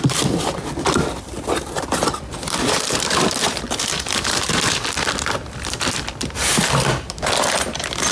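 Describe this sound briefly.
Plastic packaging being handled: bubble wrap and zip-lock bags crinkle, and cardboard and foam inserts rustle and scrape, in irregular bursts.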